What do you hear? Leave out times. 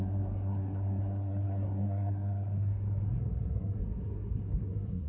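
2002 Ford Excursion's 6.8-litre V10 running under load while climbing at highway speed, heard from the cab with the window down. It is misfiring on one cylinder from a failed ignition coil, which is worst under load.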